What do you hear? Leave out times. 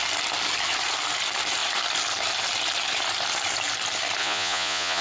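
Marinated chicken pieces deep-frying in hot oil: a steady, dense sizzle and crackle as more pieces are dropped in by hand.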